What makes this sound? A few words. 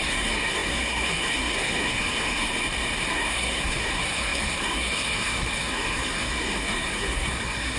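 river rapids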